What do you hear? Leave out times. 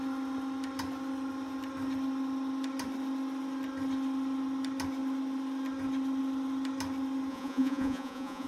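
Elliot 8-20 surface grinder's hydraulic system running.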